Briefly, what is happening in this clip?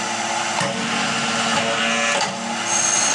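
Anyang Y04-25 hydraulic open-die forging press running: its hydraulic pump motor hums steadily, and there are irregular metal knocks and clanks as a hot steel bar is drawn out between the dies. A high whine comes and goes at times.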